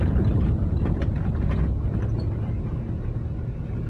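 Vehicle driving slowly over a rough dirt road, heard from inside the cab: a steady low rumble, with a few short knocks and rattles in the first two seconds.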